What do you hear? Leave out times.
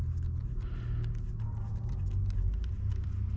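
Light clicks and ticks of small plastic parts and metal tools being handled while a radio-controlled truck's steering and suspension are reassembled, over a steady low hum.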